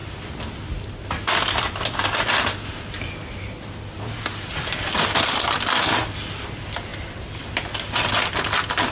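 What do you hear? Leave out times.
Wooden skewers of spiced beef being laid one by one onto a tray lined with baking paper and foil.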